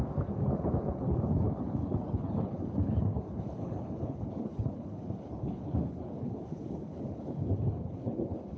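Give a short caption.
Thunder from a lightning strike on the house, rumbling deep and heavy and slowly dying away.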